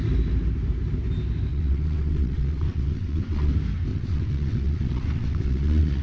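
Engine idling with a steady, low rumble.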